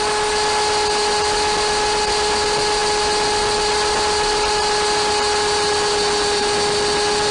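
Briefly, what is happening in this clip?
MSH Mini Protos RC helicopter's electric motor and gear train, heard up close from a camera mounted on the helicopter, giving a steady high-pitched whine at an even pitch over a hiss of rotor wash.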